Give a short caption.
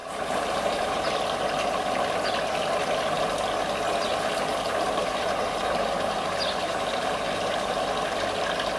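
Steady outdoor background hiss with scattered short, high bird chirps.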